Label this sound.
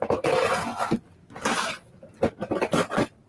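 box cutting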